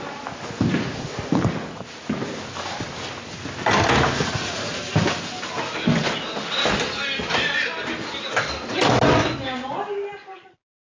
Kintai, Lithuania, a walk to art residence
Going through the forest and stadium from the beach to Kintai art residence